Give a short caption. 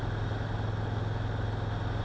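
Yamaha Roadliner's V-twin engine running steadily, a loud low hum that holds its pitch.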